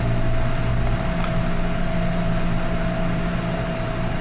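A few light computer mouse clicks, one near the start and two about a second in, over a steady electrical hum with a constant high whine.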